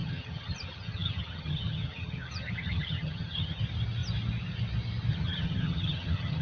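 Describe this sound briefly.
Birds chirping faintly.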